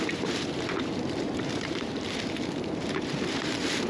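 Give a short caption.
Thin black plastic trash bags crinkling and rustling steadily as hands pull them open and rummage through them.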